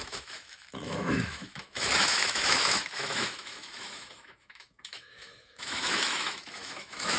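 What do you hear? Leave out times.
Shipping packaging being handled: plastic and wrapping rustling and crinkling in irregular bursts.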